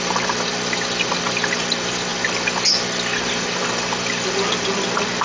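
Water trickling steadily in a fish tank, with scattered small ticks and pops over a faint low hum; one brighter pop about two and a half seconds in.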